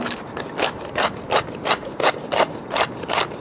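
Hand pepper mill grinding black pepper: a steady run of short gritty crunches, about two to three twists a second.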